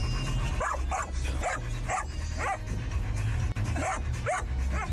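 Young golden retriever yipping and whining in short high calls, about two a second.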